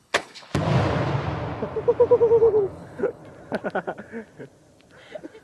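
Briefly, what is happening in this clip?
A sharp crack from a .17-calibre rifle shot.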